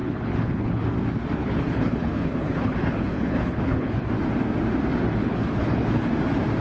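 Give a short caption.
A ship's diesel engine running close by, a steady low drone.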